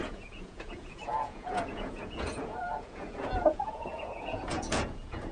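Poultry giving a few soft, short calls, one held a little longer, mixed with brief knocks and rustles of handling close by.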